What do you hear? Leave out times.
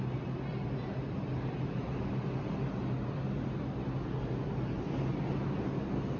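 R142 subway train running past a station platform: a loud, steady rumble and roar of wheels on rail, with a low steady hum underneath.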